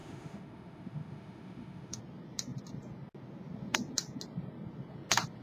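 A hand-held steel dental curette clicking and scraping against a tooth as it works off calculus: a few short sharp clicks, irregularly spaced, starting about one and a half seconds in, bunched a little past the middle and with one more near the end.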